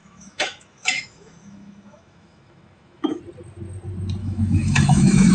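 Two sharp clicks about half a second apart and another about three seconds in, then a rushing noise that swells up over the last two seconds.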